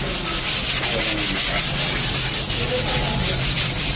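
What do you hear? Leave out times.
Sandpaper rubbed by hand over a varnished wooden tabletop in steady, quick back-and-forth strokes.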